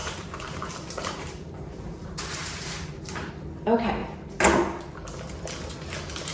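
Rustling and crinkling of a small taped mesh bag being handled, with sharp scissor clicks as the tape is worked at, the loudest click about halfway through.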